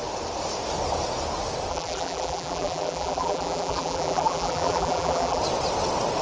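Outdoor bush ambience: a steady low rushing noise with a few faint, short, high chirps.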